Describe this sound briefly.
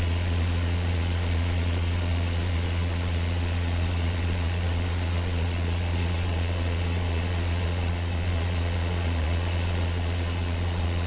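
Cessna 172's piston engine and propeller running steadily in flight, heard inside the cabin: an even low drone with a hiss of air over it.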